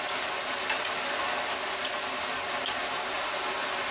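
Metal knife blade ticking against the inside of a glass mason jar filled with sauce as it is worked around to release air bubbles: a few light, scattered clicks, the clearest about three seconds in.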